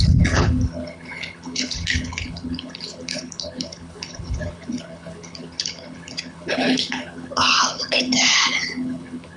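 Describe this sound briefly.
Wooden popsicle stick stirring a thick glue, toothpaste and sugar slime mix in a small plastic cup: irregular soft clicks and scrapes of the stick against the cup.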